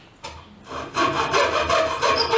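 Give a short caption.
Wood being worked by hand.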